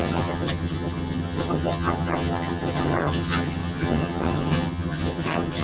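Wind rumbling on the microphone over a low steady hum that fades about halfway through, with scattered small clicks and rustles as a crab is picked out of a wire ring crab trap.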